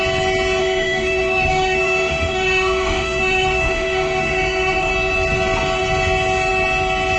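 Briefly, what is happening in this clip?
Train horn held in one long, steady blast of several tones at once, over the low rumble of a moving train.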